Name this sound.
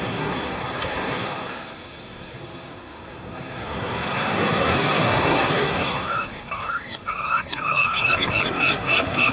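ocean waves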